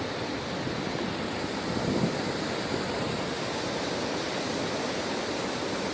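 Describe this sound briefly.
Heavy sea surf breaking against a concrete bridge on pillars: a steady rush of churning water.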